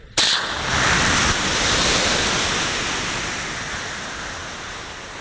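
Rocket motor igniting about half a second in with a sudden loud blast, then the rushing noise of the motor burn and air rushing past, heard from a camera riding on the rocket during liftoff; the noise slowly fades as the rocket climbs away.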